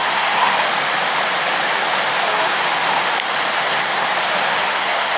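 Water pouring through a partly frozen waterfall, a steady rushing hiss, with a single sharp click a little past halfway.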